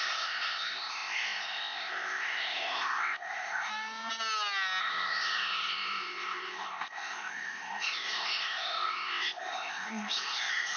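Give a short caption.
Corded electric hand planer running and shaving a board.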